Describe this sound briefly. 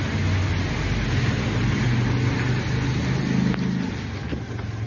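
Honda scooter's engine and tyre noise from the rider's seat while riding.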